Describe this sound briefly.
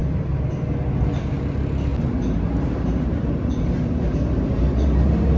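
City transit bus's engine and drivetrain running, with road noise, heard from inside the passenger cabin.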